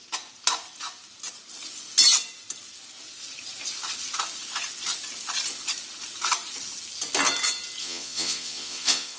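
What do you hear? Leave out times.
Onion cubes, tomato and green pepper sizzling in hot oil in a kadhai while a metal slotted spatula stirs them, with sharp scrapes and knocks of the spatula against the pan.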